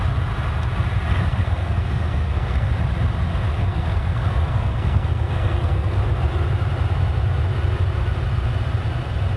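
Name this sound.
jet engine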